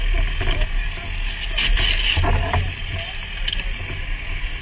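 Fire engine running with a steady low hum, while equipment at its rear step is handled: a cluster of knocks and scrapes about two seconds in and a sharp click near the end.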